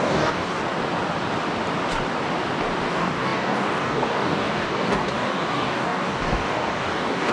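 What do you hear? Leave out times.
Steady rush and burble of a shallow mountain stream flowing over rocks and riffles.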